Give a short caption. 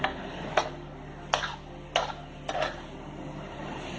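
A slotted spatula stirring minced chicken and chopped onions frying in a metal pan, scraping and knocking against the pan at irregular intervals, over a low steady hum.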